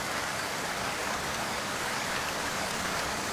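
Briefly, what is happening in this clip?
Steady rain falling, an even hiss and patter.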